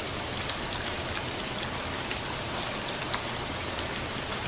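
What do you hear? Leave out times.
Steady rain, with individual raindrops ticking through an even hiss.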